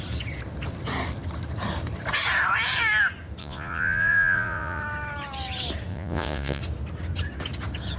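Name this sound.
cat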